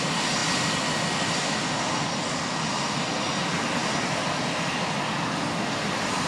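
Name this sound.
jet engine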